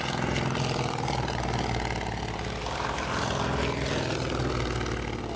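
Single-engine propeller aircraft's piston engine running at high power close by, as on a take-off run and climb-out. It is a steady, deep drone that eases slightly near the end.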